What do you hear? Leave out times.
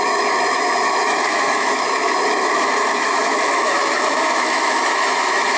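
Steady, unbroken running noise of an HG-P408 scale RC Humvee, picked up by a camera inside its cab.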